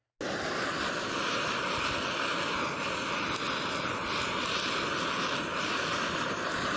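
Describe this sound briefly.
Handheld gas torch blowing its flame into a stack of sticks to light a campfire.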